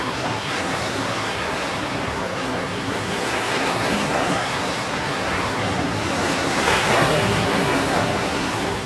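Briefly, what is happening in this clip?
Ocean surf: waves breaking and washing onto the shore, a steady rushing that swells and ebbs in slow surges, three of them stronger than the rest.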